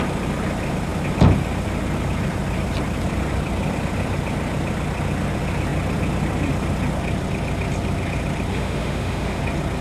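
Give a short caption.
Car engine idling steadily with a low, even hum.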